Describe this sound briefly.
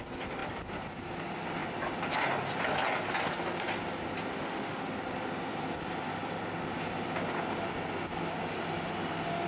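Heavy construction equipment tearing down a storm-damaged house: its diesel engine runs steadily while wood cracks and crunches again and again as the structure is broken apart.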